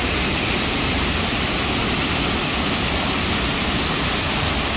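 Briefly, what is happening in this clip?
Large waterfall rushing steadily, heard close up in its spray zone.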